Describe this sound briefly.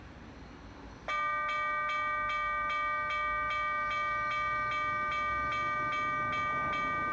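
EMD G12W diesel-electric locomotive's 12-cylinder two-stroke engine working as it pulls a passenger train away from a station, with a steady low rumble.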